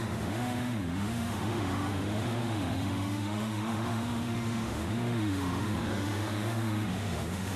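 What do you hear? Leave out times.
250cc four-stroke motocross bikes racing, their engines revving up and dropping back over and over as the riders work the throttle through the track.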